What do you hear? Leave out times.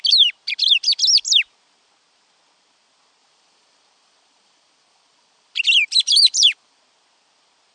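Black-throated saltator (bico-de-pimenta) singing two phrases of quick, high notes that sweep downward.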